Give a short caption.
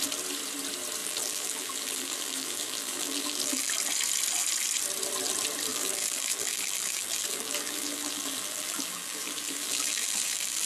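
Kitchen faucet running steadily into a stainless-steel sink, the stream splashing over a kukri blade as the mustard patina coating is rinsed off.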